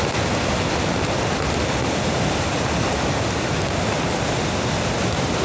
Insel Hiddensee, Kloster, Deutschland - Hiddensee - flag flapping in the wind, bike passing, stiff breeze
Hiddensee - waves hitting rocks, stiff breeze. [I used the Hi-MD recorder Sony MZ-NH900 with external microphone Beyerdynamic MCE 82]